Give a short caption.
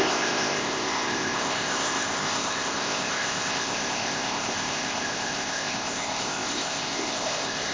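Laresar Evol3 robot vacuum running.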